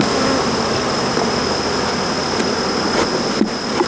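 Honeybee colony buzzing steadily around an open hive, with a few sharp knocks, the loudest about three and a half seconds in.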